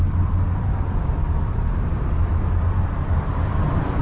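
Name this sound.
road traffic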